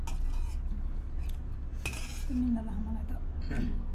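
Metal spoon clinking and scraping against a brass plate while scooping up rice, with a sharp clink about halfway through followed by a longer scrape.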